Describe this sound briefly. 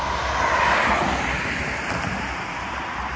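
Street traffic: a steady low rumble, with vehicles passing by.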